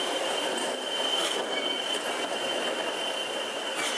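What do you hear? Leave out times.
English Electric Class 20 diesel locomotive running at low speed.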